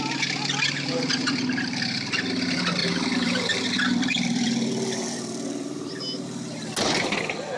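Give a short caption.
M3 Stuart light tank driving past.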